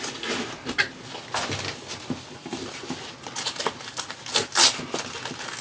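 Nylon backpack webbing and fabric rustling and scraping as hands thread a hydration bladder's drinking hose through a keeper on the shoulder strap. There are a few sharper rasps, the loudest around four and a half seconds in and again at the very end.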